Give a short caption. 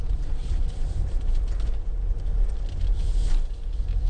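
Steady low rumble of a vehicle driving along a road: engine, tyre and wind noise.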